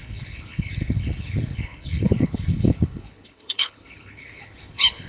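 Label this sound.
bird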